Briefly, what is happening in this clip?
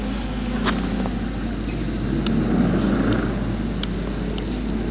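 Steady outdoor road-traffic rumble with a few scattered short clicks and knocks.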